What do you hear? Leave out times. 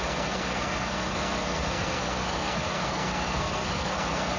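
A steady, unchanging mechanical drone with a low hum, like an engine or motor running at idle.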